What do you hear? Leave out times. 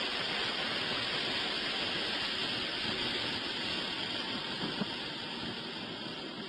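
Steady rumble and rushing noise of a locomotive running at speed, heard from the cab.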